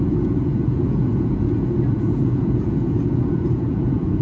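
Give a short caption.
Steady low drone inside the cabin of a Boeing 737-800 in flight: the noise of its CFM56 turbofan engines and the airflow over the fuselage, heard from a window seat, unchanging throughout.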